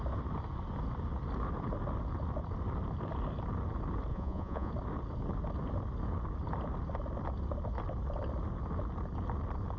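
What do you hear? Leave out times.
Wind rushing over the microphone of a GoPro on a moving Citibike: a loud, steady low rumble, with scattered light clicks.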